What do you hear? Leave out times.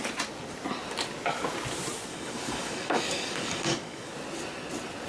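Game cards being handled on a tabletop: picked up, slid and set down, making scattered soft taps and rustles.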